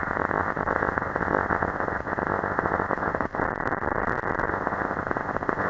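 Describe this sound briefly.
Harsh, heavily distorted noise, clipped at full loudness and muffled, with nothing above a low cutoff.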